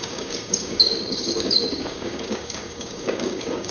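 Experimental electroacoustic performance sound: scattered crackles and clicks with a few short, high chirping tones, some gliding down, over a faint low hum.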